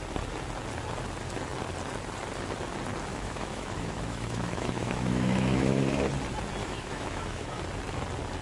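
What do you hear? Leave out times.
Heavy rain falling steadily on the street.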